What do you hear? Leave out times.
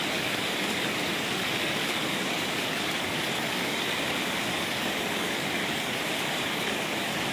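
Small waterfall trickling and splashing down a mossy rock face.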